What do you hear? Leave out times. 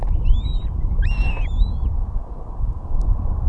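Osprey calling at the nest.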